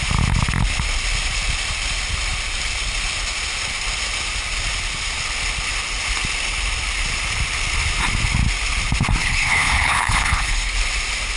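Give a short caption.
Small mountain waterfall cascading down a rock face, a steady rushing hiss of falling water.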